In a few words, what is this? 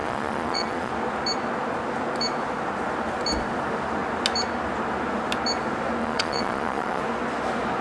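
head unit beep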